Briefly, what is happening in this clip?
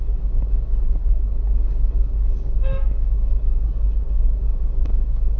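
Steady low rumble of a car's engine and road noise from inside the cabin, with three short car-horn toots.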